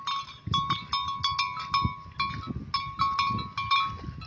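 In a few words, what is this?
animal bell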